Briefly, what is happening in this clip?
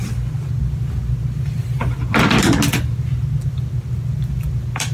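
Handling noises while hair and a cloth hair wrap are worked by hand.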